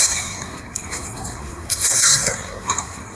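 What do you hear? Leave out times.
Giant panda chewing bamboo shoots: irregular crisp crunches and clicks.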